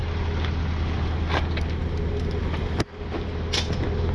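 Tow truck engine idling with a steady low hum, while a single sharp knock sounds about two and a half seconds in.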